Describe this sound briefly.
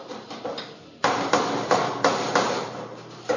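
Ball-peen hammer striking a rusty sheet-steel body panel of a Triumph TR3 again and again, in irregular clusters of blows. Each blow rings briefly in the metal.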